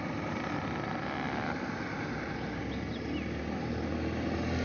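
A motor engine's steady low hum over outdoor background noise, growing louder from about halfway through.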